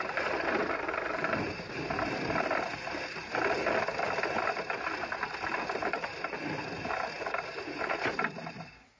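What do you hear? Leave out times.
A toilet flushing.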